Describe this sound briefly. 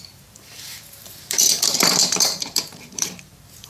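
Screwdrivers with steel shafts and wooden handles being handled and set down, clinking and knocking against each other and the table in three short clusters of clatter.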